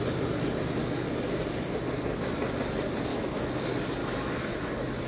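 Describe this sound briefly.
Norfolk Southern diesel freight locomotives pass close by with a steady engine drone.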